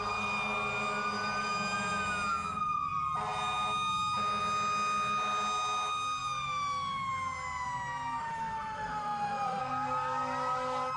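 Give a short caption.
Several fire truck sirens wailing at once, their pitches sliding up and down and crossing each other.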